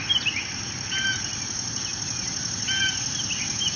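Birds chirping outdoors, with repeated short falling chirps and two louder calls about one and three seconds in, over a steady high-pitched hiss.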